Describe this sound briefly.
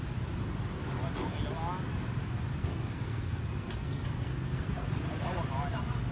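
Steady motorbike and street traffic noise with a continuous low rumble, with snatches of background talk.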